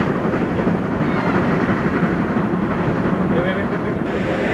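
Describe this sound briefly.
Steady rumble of a train running on the rails, heard from on board.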